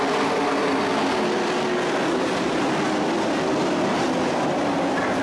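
A pack of dirt-track race trucks' engines running at speed around the oval, a loud, steady drone whose pitch wavers slightly as they go through the turn.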